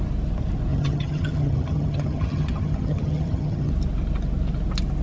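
Chewing a sandwich with faint, scattered mouth clicks over the steady low hum of a car idling, heard inside the car's cabin.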